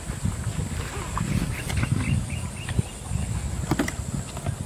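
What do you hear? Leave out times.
Hands squelching and splashing in shallow muddy water among grass.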